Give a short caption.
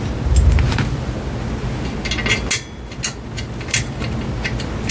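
Light metallic clicks and taps as screws are fitted by hand into the stainless steel base of a commercial ice shaver. There are a few single sharp ticks first.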